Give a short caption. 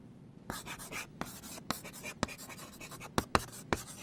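Chalk writing on a blackboard: quick taps and scratches in three bouts with short pauses between.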